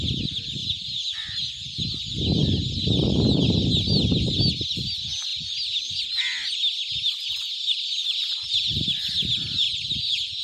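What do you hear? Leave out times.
A dense chorus of hundreds of newly hatched chicks peeping without a break, with low, irregular rumbles underneath.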